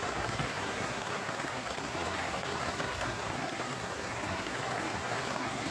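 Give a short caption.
Steady rain falling on a flat concrete rooftop and the roofs around it.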